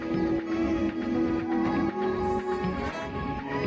中国北京市西城区德胜里西街3号 邮政编码: 100120 - Life Wave